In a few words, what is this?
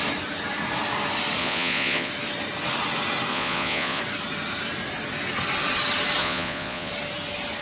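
vacuum cleaner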